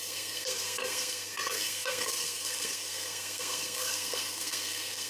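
A ladle stirring mutton pieces in a pressure cooker pot, knocking sharply against the metal several times between about a half and two and a half seconds in, once more later, over a faint sizzle of the meat frying in oil.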